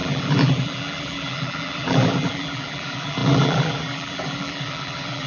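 Electric hand mixer running steadily, its beaters whipping a thick powdered-sugar icing in a glass bowl, with three short louder bursts of noise at about half a second, two seconds and three and a half seconds in.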